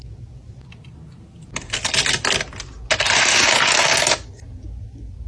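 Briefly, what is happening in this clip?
Stainless steel drinking straws clinking and rattling against one another as they are picked out of a bin, in two bursts.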